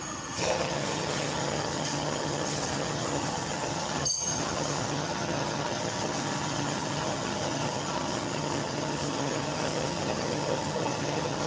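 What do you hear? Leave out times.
Empty spiral dough mixer running, its motor and drive giving a steady hum.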